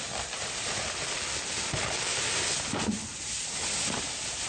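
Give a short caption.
Rustling noise.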